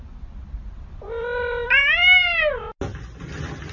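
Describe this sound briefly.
A cat meowing: two faint short mews.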